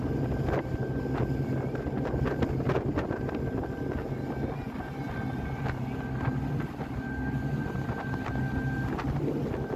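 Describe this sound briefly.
Speedboat engine of a RIB running steadily at speed, with water rushing and knocking against the hull and wind on the microphone.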